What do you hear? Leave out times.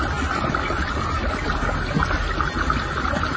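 Water of a shallow stream running and trickling steadily, an even hiss that holds without a break.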